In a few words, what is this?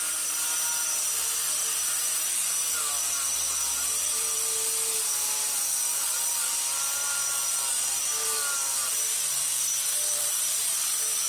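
angle grinder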